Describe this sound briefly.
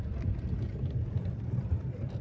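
Open Maruti Gypsy safari jeep driving over a rough dirt track: a steady low engine and road rumble, with the body and fittings rattling and knocking now and then over bumps.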